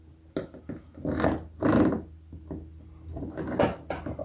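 Handling noise as a pneumatic wheel is picked up and slid onto a threaded-rod axle: a few short scraping rustles and a sharp knock near the end.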